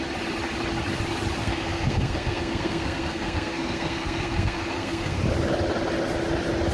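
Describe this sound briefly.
Wire whisk beating a wet flour batter in a plastic bowl, a soft continuous swishing and scraping, with two faint knocks along the way. A steady low hum runs underneath.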